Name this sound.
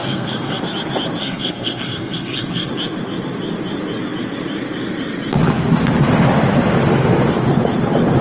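fireworks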